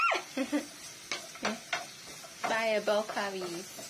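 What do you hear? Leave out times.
Wooden spatula stirring broccoli, onion and garlic in a nonstick frying pan over a faint sizzle.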